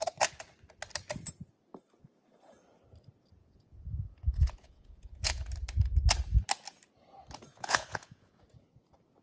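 Metallic clicks and clacks of a Lee-Enfield SMLE No. 1 Mk III rifle being loaded from empty: the bolt is worked and rounds are pushed into the magazine, in several short bursts of clicks. A low rumble sits under the middle bursts.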